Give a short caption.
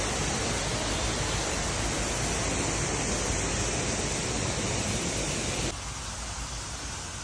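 Waterfall spilling down a rock wall into a pool: a steady, even hiss of falling water that slowly fades.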